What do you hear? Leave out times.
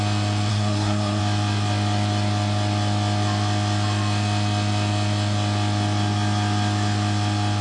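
Cotton candy machine running flat out with no dimmer or speed control, powered straight from a battery charger, giving a loud, steady electric hum with no change in pitch.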